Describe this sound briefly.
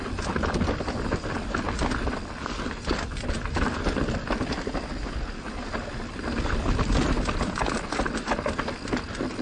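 Mountain bike running fast down a rough downhill trail: tyres on dirt, and the bike rattling and knocking over bumps.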